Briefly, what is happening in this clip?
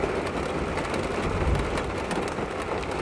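Rain falling steadily against a window pane, with many small drop ticks over a steady hiss. A few low rumbles rise under it.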